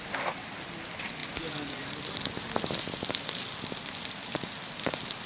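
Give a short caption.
Whole spiced fish sizzling over a charcoal grill as it is basted: a steady hiss with scattered sharp crackling pops.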